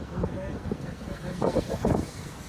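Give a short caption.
Wind and road noise inside a moving car driven with the windows or top down.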